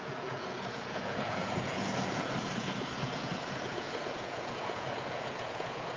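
Bachmann model Stanier Jubilee steam locomotive and its train of model coaches running past on model railway track: a steady rolling rumble of wheels on rails with a low motor hum, growing louder about one and a half seconds in as the locomotive comes by.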